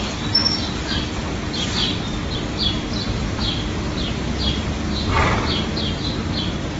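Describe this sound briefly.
A roosting colony of big brown bats giving faint, high chittering calls.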